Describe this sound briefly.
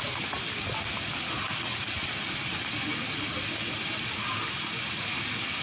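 A julienne peeler shredding a cucumber into strips, heard as light scattered scrapes and clicks over a steady background hiss.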